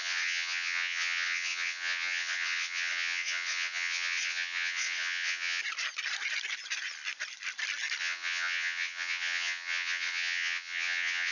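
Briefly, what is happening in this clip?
A flock of mallards quacking and chattering without pause, over a dense, fast clicking.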